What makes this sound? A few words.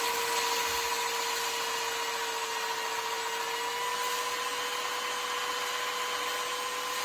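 belt sander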